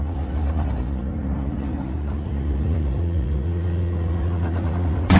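2024 Toyota Tacoma's engine running steadily, heard from beneath the truck. A single sudden loud thump comes near the end.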